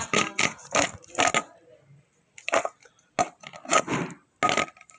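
Sliced starfruit and a stainless steel bowl handled by hand: an irregular series of short clicks and knocks, about ten in five seconds, with a brief rustle of the slices shifting about four seconds in.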